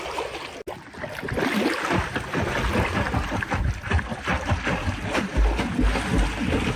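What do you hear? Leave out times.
Water sloshing and splashing close to the microphone around a swimmer floating in an inner tube on a lazy river.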